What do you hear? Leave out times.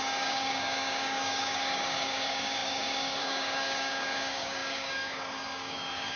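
Handheld hair dryer blowing steadily while drying long hair, a constant rushing noise with a motor hum.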